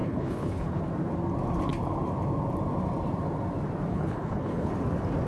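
Steady road and engine noise of a van driving along, heard from inside the cabin.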